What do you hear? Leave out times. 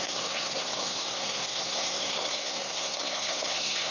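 Battered chicken pieces deep-frying in hot oil in a deep-fry pot, freshly dropped in and bubbling hard: a steady, loud, hissing sizzle with fine crackles.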